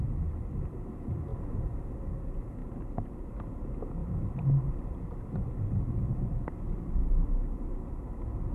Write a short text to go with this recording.
contact microphones placed on a wooden beam of abandoned warehouse